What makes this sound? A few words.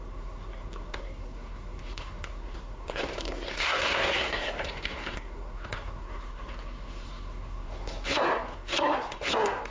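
knife chopping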